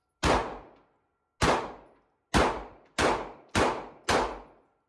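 Gunshots at a shooting range: six sharp shots in about four seconds, each ringing out briefly. The first three are about a second apart and the last three come quicker, about half a second apart.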